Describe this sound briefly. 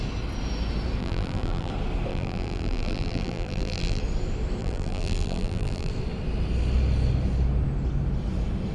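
Steady rumble of road traffic crossing the highway bridge overhead.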